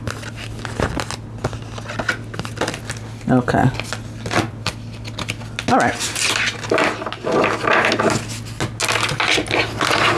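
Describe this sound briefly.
Oracle cards being shuffled and handled on a table: a long run of light, irregular card clicks and rustles. A low steady hum runs underneath.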